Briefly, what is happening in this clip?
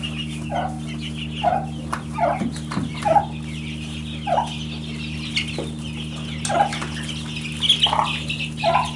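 A brood of Silkie and hybrid chicks peeping in a high, busy chorus.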